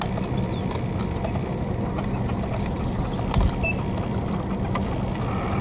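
Steady low rumble of an idling car engine heard from inside the car, with two sharp clicks, one just after the start and one a little past halfway.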